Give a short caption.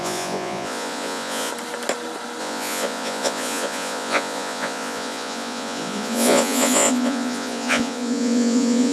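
Cordless drill driving screws through a metal faceplate into a walnut log.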